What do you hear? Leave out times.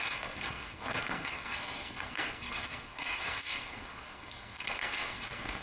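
Hands squeezing and rubbing softened butter and powdered sugar together in a plastic bowl: faint, irregular squishing and rubbing.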